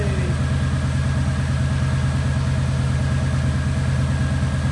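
Kawasaki Vulcan 1700 Vaquero's V-twin engine idling steadily, running on its newly reflashed ECU and fresh battery.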